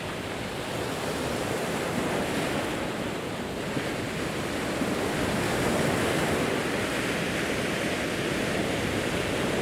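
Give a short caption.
Pacific Ocean waves breaking and washing over a rocky shore in slow, rolling surges.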